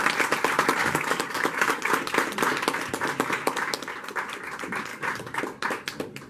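A small audience applauding, the clapping thinning out and dying away near the end.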